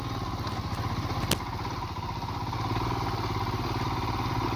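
Royal Enfield Himalayan's single-cylinder engine running as the bike pulls away, its firing pulses steady and growing a little louder. One sharp click about one and a half seconds in.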